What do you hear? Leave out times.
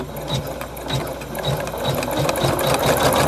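Janome Memory Craft 9850 embroidery machine starting a design: a brief beep.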